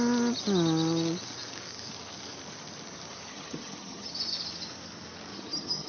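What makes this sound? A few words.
ambience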